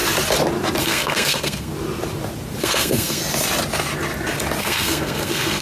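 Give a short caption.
Pages of a large illustrated hardback book being turned by hand, with a papery rustle and swish each time a page is turned, several times.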